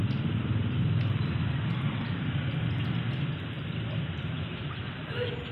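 River water flowing and gurgling, a steady rushing with a strong low rumble that eases slightly about halfway through.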